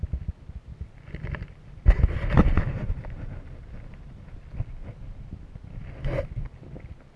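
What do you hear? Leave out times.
Wind rumbling on the microphone at the water's edge, with irregular splashing and rustling as a landing net holding a trout is handled and dipped in the water.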